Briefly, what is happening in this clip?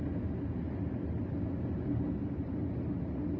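Steady engine and road noise from a vehicle cruising along a highway, heard from inside the vehicle as an even low rumble.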